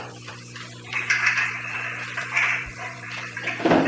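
Papers being handled at a meeting table: a sharp knock at the start and another near the end, with a stretch of soft rustling between them.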